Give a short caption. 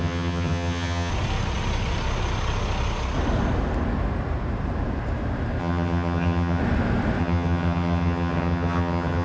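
Heavy truck engine running steadily, a low hum under a wash of noise.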